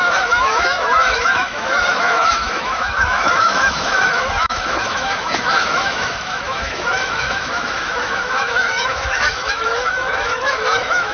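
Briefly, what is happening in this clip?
A large flock of geese honking continuously, many calls overlapping.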